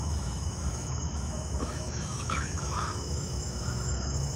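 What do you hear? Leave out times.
Crickets chirring in a steady high-pitched drone over a faint low rumble.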